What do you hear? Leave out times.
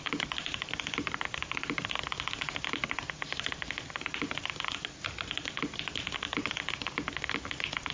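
Continuous fast typing on a Satisfaction 75 custom mechanical keyboard with Everglide Aqua King V3 linear switches, an FR4 plate and cherry-profile ABS keycaps, foam- and tape-modded: a dense run of clacking keystrokes with a few short breaks.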